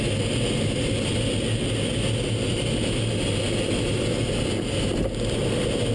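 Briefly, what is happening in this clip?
Steady rush of airflow around a Schempp-Hirth Mini Nimbus sailplane's cockpit in a descending landing approach, with its dive brakes fully extended.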